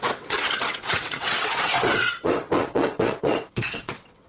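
Metal aerosol spray paint cans clinking and knocking against each other and the table as they are handled and set down in a row, a quick run of sharp clinks before it goes quiet near the end.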